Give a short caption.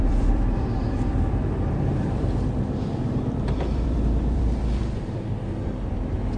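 Mercedes-Benz 40-tonne articulated truck reversing at speed in its fastest reverse gear, a steady engine and drivetrain drone.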